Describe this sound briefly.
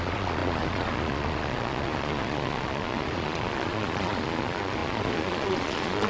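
Shallow river rapids rushing steadily around a kayak's hull, with a few small splashes.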